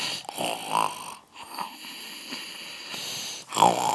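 A person imitating snoring in short, pitched bursts, about four snores with pauses between them, the loudest near the end.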